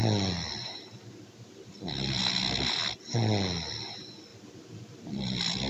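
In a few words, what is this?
cat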